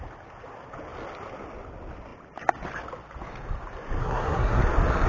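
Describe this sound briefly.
Small waves washing on a rocky, pebbly shore.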